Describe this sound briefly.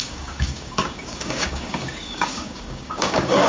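Hard plastic grass box of a Spear & Jackson electric lawnmower knocking and scraping against the mower housing as it is handled and fitted into place. The sound comes as scattered clicks.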